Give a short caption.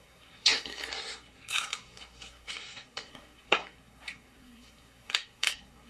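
Crab shells cracked and snapped apart by hand, with eating sounds.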